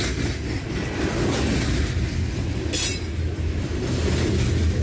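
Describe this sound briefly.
Freight train of coal gondola cars rolling past close by: a steady low rumble with the clatter of steel wheels on the rails.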